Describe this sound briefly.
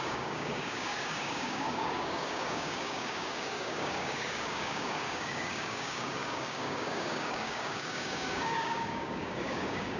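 Freight cars (boxcars and covered hoppers) rolling past close by: a steady rumble and clatter of steel wheels on the rails.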